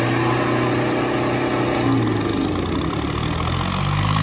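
Diesel tractor engines, a Ford 3600 three-cylinder and a Sonalika 60, running hard under heavy load as they pull against each other in a tug-of-war, blowing black smoke. The engine note is steady and shifts slightly about halfway through.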